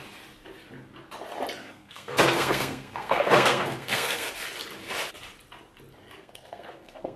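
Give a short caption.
Close-up chewing of a crispy fried chicken burger: a steady stream of small crunching clicks as it is bitten and eaten.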